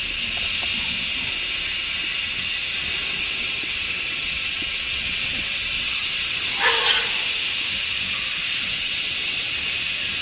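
Steady high-pitched drone of forest insects. About six and a half seconds in there is one short animal call in two quick parts.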